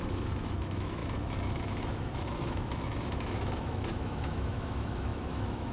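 Car engine idling with its accessory belt drive running and the A/C compressor engaged, giving a steady belt and pulley noise. The mechanic traces the noise to the idler pulley.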